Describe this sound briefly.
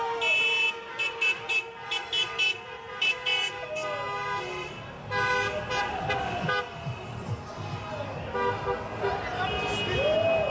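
Many car horns honking at once from a slow line of passing cars, in long blasts and rapid runs of short toots, with people shouting.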